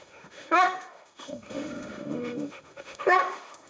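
Boxer dog barking in excited play: two loud, sharp barks about two and a half seconds apart, with a lower, drawn-out growl between them.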